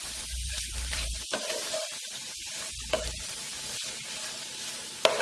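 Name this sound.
stirring pan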